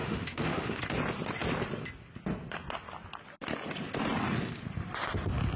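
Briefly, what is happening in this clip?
Gunfire: many sharp shots at irregular intervals, with people's voices underneath.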